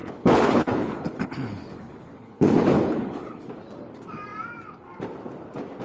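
Two loud firecracker bangs about two seconds apart, each dying away over about a second, with smaller sharp pops of crackers around them.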